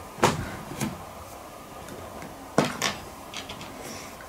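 A few faint clicks and knocks of plastic K'nex pieces as the model is handled and set down on a wooden table, in otherwise near silence.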